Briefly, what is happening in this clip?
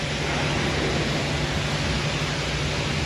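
Self-serve car wash high-pressure wand spraying water against the lower side of a car: a steady hiss of spray with a low hum under it.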